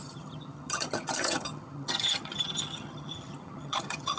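Small rusty metal artifacts, an old film canister among them, clinking and knocking as they are picked up and set down on a board. Short light clicks come in three small clusters, one with a brief metallic ring.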